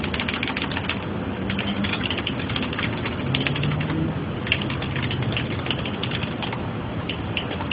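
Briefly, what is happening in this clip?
Keystrokes on a computer keyboard: quick, irregular runs of typing clicks with short pauses between them.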